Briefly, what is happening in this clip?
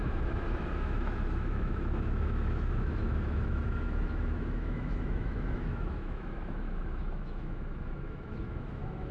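A moving vehicle.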